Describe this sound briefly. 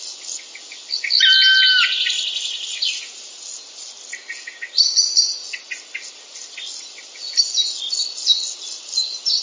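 Several forest songbirds singing over one another.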